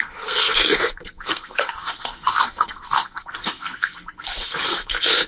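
Close-miked wet chewing of a bite of fresh cherry plum, with irregular clicks and smacks of the mouth.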